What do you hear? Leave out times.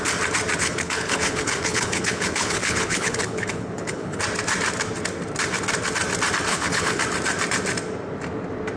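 Whole nutmeg grated on a stainless steel box grater.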